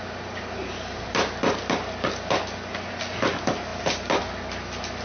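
Paddle ball being played: the rubber ball striking the paddle in a string of sharp taps. About five come in quick succession starting a second in, then after a brief pause three more follow.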